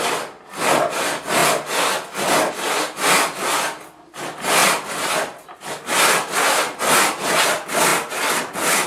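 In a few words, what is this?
hand saw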